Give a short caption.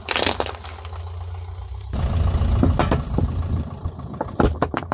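A car tyre rolling slowly over things on asphalt and crushing them, with rapid runs of sharp cracks and crunches from breaking plastic and drink cans over a low rumble from the car.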